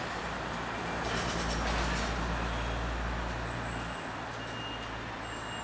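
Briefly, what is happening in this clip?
City road traffic passing steadily.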